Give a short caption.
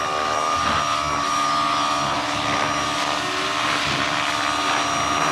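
Large radio-controlled scale model helicopter, a replica of an AgustaWestland EH101, flying: a steady high whine from its drive runs over the noise of its spinning rotors.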